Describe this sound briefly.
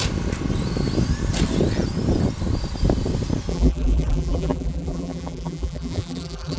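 Electric RC short-course trucks racing on a dirt track: motor whine and tyre noise rise and fall over a loud, uneven low rumble.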